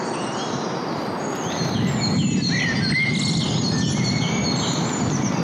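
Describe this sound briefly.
Many small birds chirping over steady outdoor background noise.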